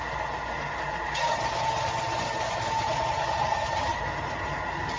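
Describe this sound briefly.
Ryobi benchtop belt sander running with a steady whine, as a steel bar is pressed against the moving belt in about four long passes, each adding a harsh grinding noise.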